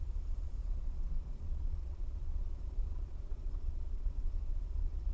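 Low, steady rumble of a car's engine and road noise, heard from inside the cabin as the car drives along.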